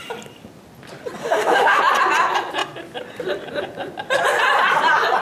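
Studio audience laughing in two waves: the first starts about one and a half seconds in, the second about four seconds in.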